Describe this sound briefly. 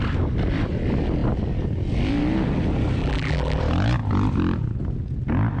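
Kawasaki KX450F single-cylinder four-stroke dirt bike engine, revving up and down again and again as it is ridden over rough trail, with knocks and clatter from the bike.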